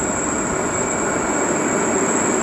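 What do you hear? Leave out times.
A train running past, growing louder as it comes.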